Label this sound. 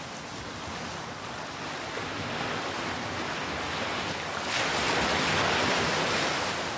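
ocean waves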